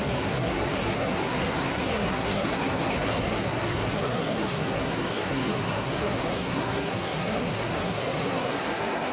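Loud, steady rush of water from Iguazu Falls at the Devil's Throat, huge masses of water plunging into the gorge.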